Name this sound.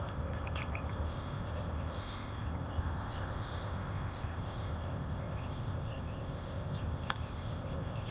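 golf putter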